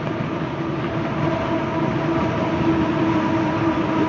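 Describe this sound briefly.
Train crossing a high steel trestle bridge overhead, heard from beneath it.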